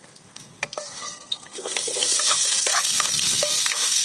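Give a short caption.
Sliced onions sizzling loudly in a pan of hot oil, stirred with a wooden spoon.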